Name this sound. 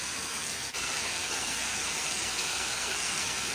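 hiss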